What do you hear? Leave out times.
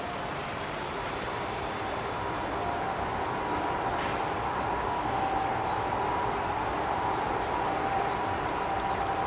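Steady city street noise, a continuous traffic hum.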